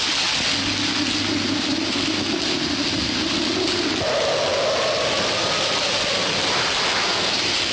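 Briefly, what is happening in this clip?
Heavy, steady rain-like hiss with low rumbling swells, as of a thunderstorm.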